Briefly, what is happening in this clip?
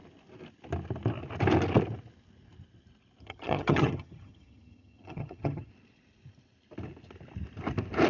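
Stone-coated steel roof tiles being handled and fitted: irregular knocks, clatter and scraping of the metal panels, coming in short spells with pauses between.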